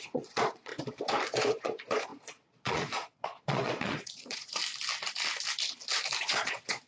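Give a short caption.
A box of Upper Deck hockey card packs being opened and the wrapped packs handled.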